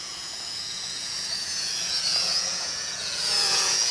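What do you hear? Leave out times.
MJX X400 toy quadcopter's propellers and motors whining at a high pitch as it flies at a distance.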